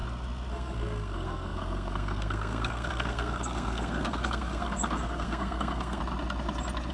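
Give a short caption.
Small crawler bulldozer's diesel engine running steadily under load while it pushes soil.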